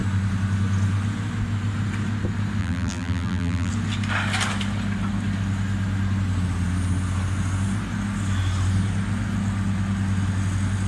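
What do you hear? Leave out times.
Diesel engine of heavy demolition machinery running steadily as a low drone that shifts a little in pitch now and then, with a few sharp knocks and clatters.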